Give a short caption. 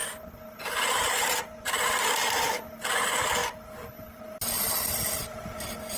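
Turning gouge cutting a spinning wooden spindle on a lathe.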